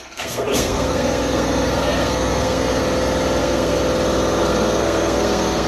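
An electric motor on a shop machine starts about half a second in and then runs with a steady hum.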